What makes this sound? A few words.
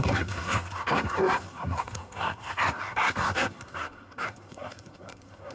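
dog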